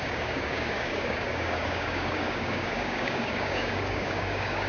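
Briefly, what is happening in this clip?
Shallow creek running fast over rocks in a riffle: a steady rush and babble of water.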